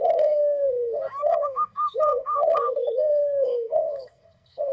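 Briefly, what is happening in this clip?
Recorded cooing of spotted doves, zebra doves and Barbary (ringneck) doves layered over one another.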